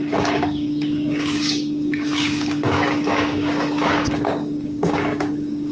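A metal spoon stirring thin rice-flour batter in a plastic bowl: soft, irregular squishing and scraping strokes. A steady low hum runs underneath.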